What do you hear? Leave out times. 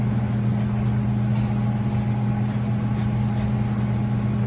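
A steady low hum of electrical or ventilation machinery, with faint scratches of a pencil tracing on paper.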